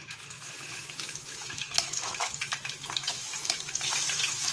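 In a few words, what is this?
frying oil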